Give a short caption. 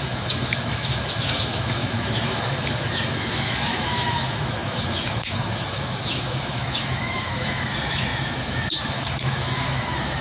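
Outdoor background.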